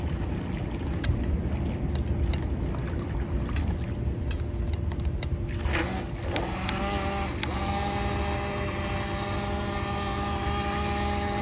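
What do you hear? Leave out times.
Radio-controlled model boat running on a pond: a steady motor hum over a constant hiss of water.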